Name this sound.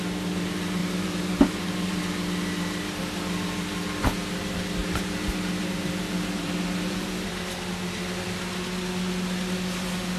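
fan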